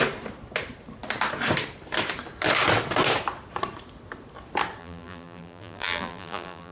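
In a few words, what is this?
plastic bag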